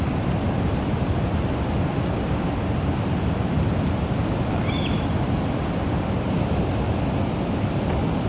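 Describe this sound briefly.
Steady rushing of water at a dam tailwater, even throughout.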